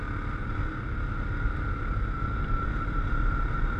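Yamaha Grizzly 700 ATV riding along, its single-cylinder engine running steadily under a low rumble, with a steady high whine over it.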